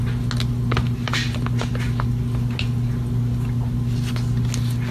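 Hands handling paper on a desk: scattered small clicks and soft rustles, the sharpest about three seconds in, over a steady low hum.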